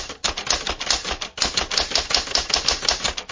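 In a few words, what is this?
typewriter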